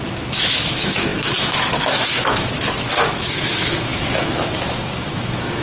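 Sheets of drawing paper rustling and sliding against each other as one is lifted away, in a string of short scrapes from about half a second in until about five seconds in.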